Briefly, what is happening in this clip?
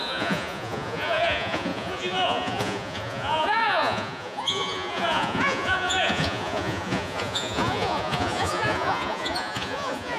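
Indoor futsal match: the ball thuds on the wooden hall floor, and players and spectators shout throughout.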